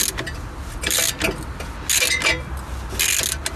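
Ratchet wrench turning the screw of a brake caliper piston compressor, pushing the caliper piston back into its bore: four short bursts of rapid pawl clicking, about one a second, one per swing of the handle.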